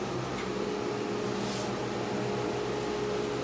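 JET wood lathe running steadily with no cut being made: an even motor hum with a held tone over it.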